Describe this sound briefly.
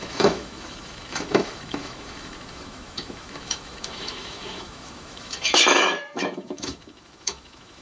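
1949 Remington portable typewriter being handled and moved on a wooden table: scattered clicks and knocks of its metal parts.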